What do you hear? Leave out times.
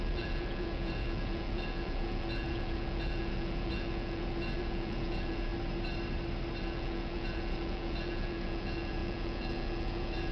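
Diesel locomotive running steadily while rolling slowly through the yard, heard from aboard as a loud, steady engine hum over wheel and track noise.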